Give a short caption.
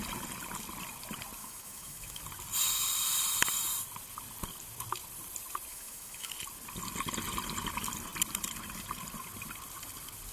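A scuba diver breathing through a regulator underwater.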